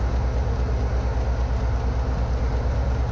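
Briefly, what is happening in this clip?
Mobile crane's diesel engine running steadily at an even speed, a deep continuous drone with no change in pitch.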